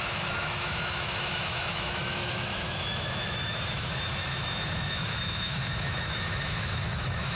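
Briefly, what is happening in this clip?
Jet airliner's engines spooling up, likely for a takeoff roll.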